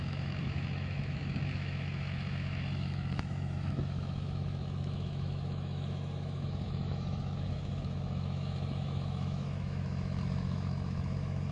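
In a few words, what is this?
tractor engine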